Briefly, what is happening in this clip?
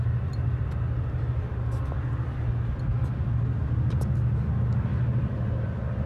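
Steady low rumble of an Amtrak San Joaquins passenger train moving away.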